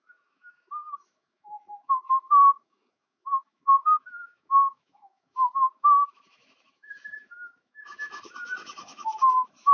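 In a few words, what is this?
whistling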